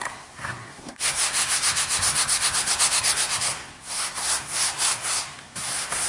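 Wide flat paintbrush scrubbed rapidly back and forth over a stretched canvas, working in a coat of dissolved animal glue. The strokes start suddenly about a second in, at about six a second, in three runs with short pauses between.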